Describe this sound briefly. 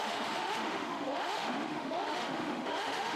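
Lamborghini Aventador 6.5-litre V12 revved in quick repeated blips.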